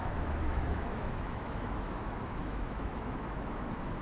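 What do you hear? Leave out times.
City street ambience: a steady rush of road traffic going by.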